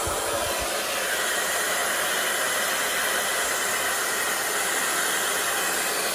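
Hand-held hair dryer running steadily, blowing hot air onto a row of wax crayons to melt them. There are a few low thumps in the first second, after which the hiss holds even.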